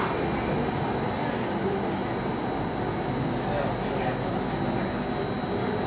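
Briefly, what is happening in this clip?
SMRT C830 metro train running and pulling into a station, heard from inside the car.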